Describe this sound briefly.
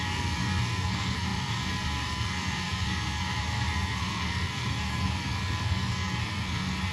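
Ilyushin Il-76TD's Soloviev D-30KP turbofan engines running on the ground during engine start-up.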